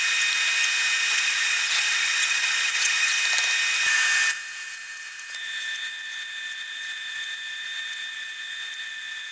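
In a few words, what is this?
drill press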